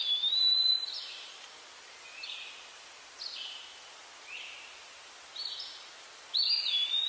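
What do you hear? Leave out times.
Birds calling over a faint steady hiss.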